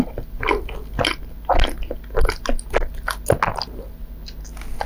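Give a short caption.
Close-miked chewing of soft, sticky mochi sweets: a dense run of quick wet clicks and smacks of the mouth.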